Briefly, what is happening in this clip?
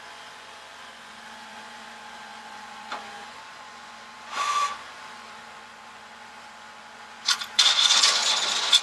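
Tie-down chain and hooks clinking and rattling against the steel flatbed deck of a tow truck as a car is secured.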